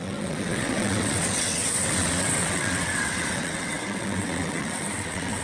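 Avanti West Coast Class 390 Pendolino electric train running past at speed, a steady loud rush of wheels on rail with a high whine held over it.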